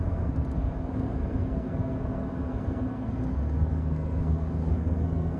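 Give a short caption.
Jeep Cherokee XJ driving at a steady cruise, heard from inside the cab.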